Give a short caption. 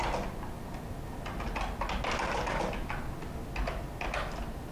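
Computer keyboard being typed on in fast, dense runs of keystrokes.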